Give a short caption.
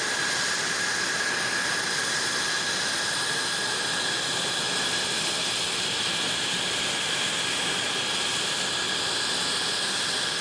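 F-16 fighter's General Electric F110 turbofan idling, a steady high whine over a rushing hiss.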